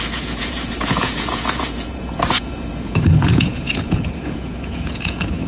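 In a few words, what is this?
blender cup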